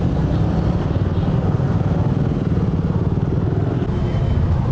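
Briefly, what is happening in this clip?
Busy street traffic with motorbikes running and passing steadily.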